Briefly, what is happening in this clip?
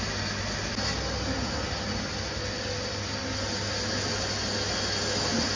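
A machine running steadily, a constant whooshing noise with a low hum under it.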